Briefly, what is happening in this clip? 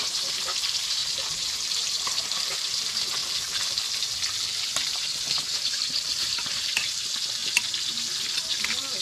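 Hot cooking oil sizzling steadily in a pan as sambal fries.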